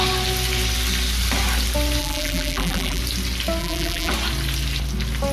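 Salmon steak sizzling in bubbling butter and lemon juice in a nonstick frying pan. A spoon stirs and taps against the pan a few times as the sauce is basted over the fish.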